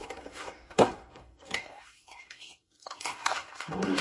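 Unboxing a small cardboard box and the plastic bag inside: scattered rustles and light knocks, a brief near-quiet gap a little after two seconds in, then more rustling near the end.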